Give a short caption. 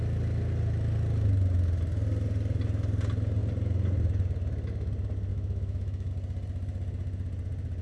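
ATV engine running at low, changing throttle while riding slowly along a rough woods trail, a steady low hum with a higher whine that rises and falls several times.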